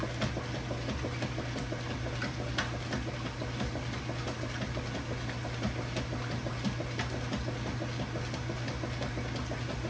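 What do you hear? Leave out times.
Kenmore top-load washing machine with a KitchenAid Dual Action Agitator running a wash cycle: a steady low motor hum under continuous churning water, with small irregular ticks.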